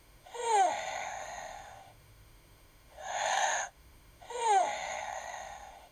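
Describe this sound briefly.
FurReal Koala Luv Cub toy playing its recorded breathing sound: a short breath in.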